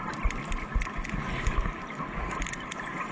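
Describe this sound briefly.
Scuba divers' exhaled bubbles rushing and gurgling underwater. A steady hiss runs underneath, with many small sharp clicks scattered through it.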